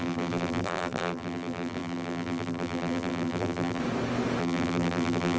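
Steady mechanical hum of kitchen ventilation or equipment, with a low steady tone. About half a second in there are a couple of short scrapes.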